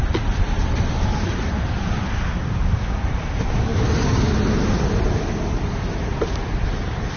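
Wind buffeting the camera microphone: a steady, loud low rumble that swells and dips without a break.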